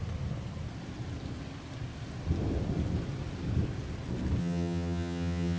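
Heavy rain pouring down in a thunderstorm, with a low rumble of thunder under it that swells louder about two seconds in and keeps rolling.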